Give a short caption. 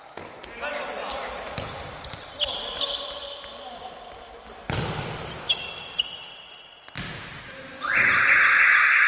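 Indoor futsal play on a hard sports-hall floor: the ball being kicked and thudding on the court, shoes squeaking, and players calling out, all echoing in the hall.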